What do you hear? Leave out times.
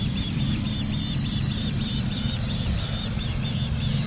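Osprey calling.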